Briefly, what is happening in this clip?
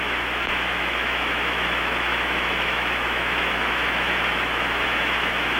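Steady hiss of an open air-to-ground radio channel with no one talking, cut off above the upper mid-range, over a low hum.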